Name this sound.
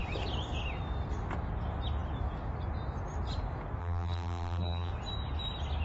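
birds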